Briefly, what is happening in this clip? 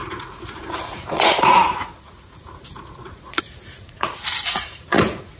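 Sequins and glitter shaken and tapped out of small plastic boxes onto slime in a glass dish, with plastic cases clicking.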